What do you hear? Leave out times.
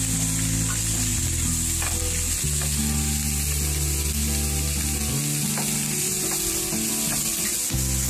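Sliced onions and whole spices sizzling in hot oil in a nonstick pan, stirred with a wooden spatula, with a few short scraping strokes.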